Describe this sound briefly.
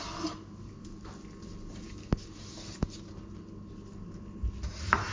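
A wooden cutting board is set down and shifted on the countertop.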